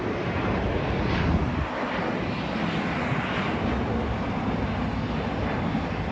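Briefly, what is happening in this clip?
Alaska Airlines Boeing 737 jet airliner climbing out after takeoff.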